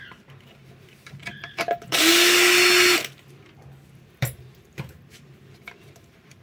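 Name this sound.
cordless screwdriver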